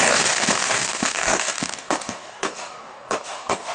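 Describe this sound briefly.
Consumer firework cakes firing in quick succession: a rapid string of sharp bangs as the shots launch and burst, over a steady hiss.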